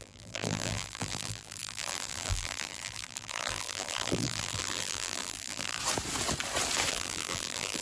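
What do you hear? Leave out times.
Cardboard parcel being unpacked.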